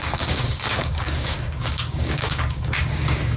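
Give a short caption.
Plastic packaging crinkling and rustling in irregular small crackles as kit items are handled, faint, over a low steady hum.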